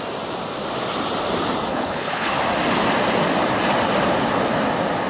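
Sea waves washing against a rocky shoreline: a surge of surf that swells to a peak about halfway through and then dies away.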